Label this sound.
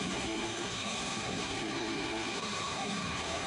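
engine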